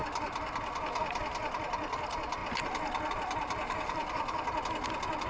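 Small engine of a motorized outrigger fishing boat running steadily underway, with a fast, even knocking beat.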